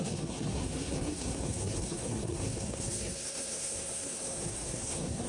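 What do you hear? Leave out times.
Longboard's urethane wheels rolling fast over rough asphalt, a steady road rumble mixed with wind noise on the microphone.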